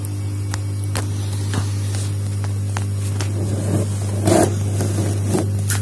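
Close handling noise: light rubbing and scraping with scattered small clicks, one louder rustle about two-thirds of the way through, over a steady low hum.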